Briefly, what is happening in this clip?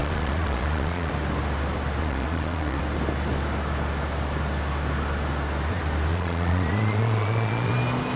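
Street traffic.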